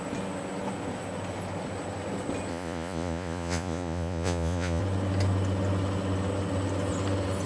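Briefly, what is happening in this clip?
Mountain coaster sled being hauled up the climbing section of its rail: a steady mechanical hum that grows louder.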